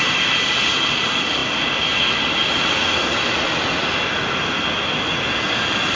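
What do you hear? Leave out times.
Jet aircraft noise on an airport apron.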